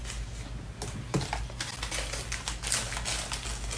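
Small, irregular clicks and light rustling as a little gemstone bottle pendant and its cord are handled, with a few sharper taps among them.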